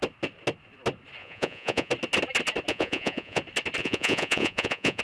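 Latex balloons being popped by hand in rapid, irregular succession: a few sharp pops a second at first, then many per second from about one and a half seconds in. A steady high-pitched hum runs underneath.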